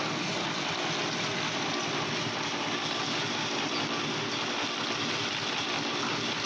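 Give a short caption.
Belt-driven coconut oil expeller machinery running: the mill's pulleys, flat belts and press make a loud, even mechanical din.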